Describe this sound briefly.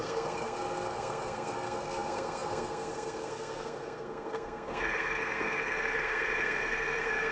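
Large manual engine lathe turning a solid 1045 steel bar, the tool cutting steadily over a constant gear whine.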